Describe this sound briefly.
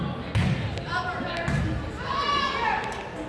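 A volleyball bouncing on a hardwood gym floor, several separate thuds at uneven spacing, under the chatter of spectators and players in a large echoing gym.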